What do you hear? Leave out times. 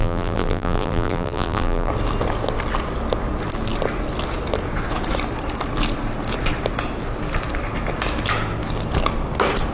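Close-up chewing of a sticky green rice ball (qingtuan) filled with salted egg yolk and pork floss: soft, wet mouth clicks and smacks throughout.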